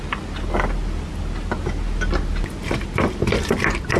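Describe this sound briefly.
A wooden spoon stirs and mashes soft avocado with chopped cherry tomatoes in a glass bowl.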